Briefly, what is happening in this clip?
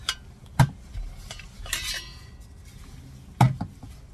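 Hands handling a large plastic water jug, a plastic basin and a stainless-steel utensil cup on a wooden shelf: irregular knocks, rubs and clinks.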